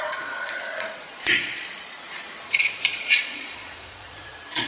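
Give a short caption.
Small metal magnetic balls clicking as they snap together onto a cylinder built of the balls: irregular sharp clicks.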